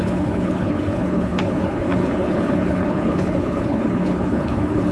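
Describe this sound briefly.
Steady mechanical drone of a running engine or machine, holding one pitch, with a few faint ticks.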